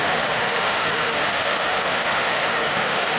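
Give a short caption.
Tractor engine running steadily under load as it pulls a seven-shank chisel plough through the soil.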